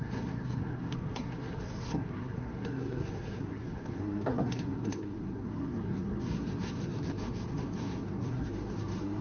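Watercolour brush rubbing and scratching on textured paper in short strokes, with a quick cluster of clicks about four and a half seconds in as the brush knocks against the paint palette. A steady low hum runs underneath.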